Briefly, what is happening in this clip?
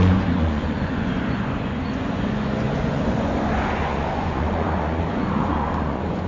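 Car engine and road noise, steady throughout.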